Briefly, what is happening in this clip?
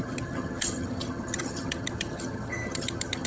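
Plastic fidget cube clicking under the fingers: a few scattered sharp clicks.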